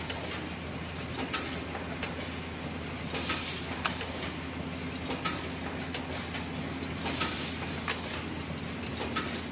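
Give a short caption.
Automatic sparkler carton-packing machine running.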